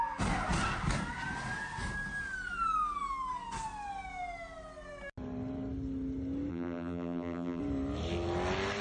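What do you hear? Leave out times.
A siren wailing.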